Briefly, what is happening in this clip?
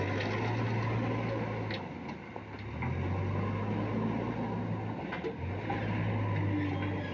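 JCB backhoe loader's diesel engine revving up and down in repeated surges as it works.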